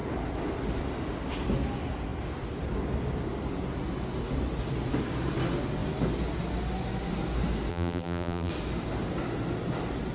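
New York City subway (1) train of R62A cars pulling out of the station and running off into the tunnel: a steady low rumble of steel wheels on the rails, with a few faint, brief wheel squeals.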